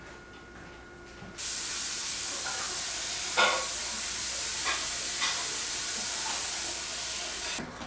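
A steady, even hiss that starts abruptly about one and a half seconds in and cuts off abruptly about seven and a half seconds in, with a few light knocks during it.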